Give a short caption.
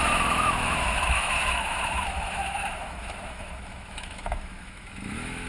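BMW F800GS parallel-twin engine running as the motorcycle rides a dirt road, over a steady rushing noise.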